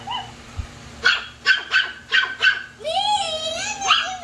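Battery-operated toy dog barking: a run of short, near-identical yaps, about three a second, starting about a second in, then a wavering whine, then yapping again.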